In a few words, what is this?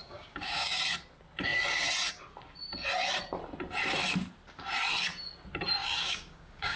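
knife scraping wood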